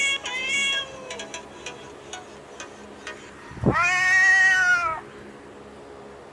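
Recorded cat meows played from the Whiskerz cat sound-board app: a couple of short meows, a few faint clicks, then about three and a half seconds in one long, loud meow that sweeps sharply up in pitch and holds for about a second and a half.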